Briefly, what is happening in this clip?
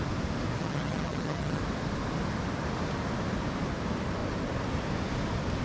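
Steady rushing noise of surf breaking and washing up the beach.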